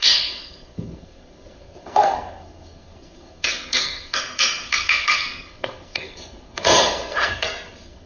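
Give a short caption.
Toy plastic fruit and vegetables cut apart with a toy wooden knife on a plastic cutting board: irregular clusters of sharp clicks, taps and short scrapes as the knife strikes and the pieces separate and are set down.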